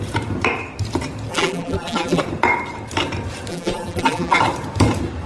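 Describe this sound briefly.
Stone pestle crushing and grinding fried garlic and shallots on a volcanic-stone mortar (Indonesian cobek and ulekan): repeated knocks and scrapes of stone on stone, grinding them into a paste.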